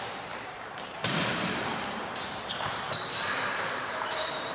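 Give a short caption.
Table tennis rally: the ball clicks sharply off bats and table many times, with short high pings, echoing in a large hall over a steady din of other tables and voices.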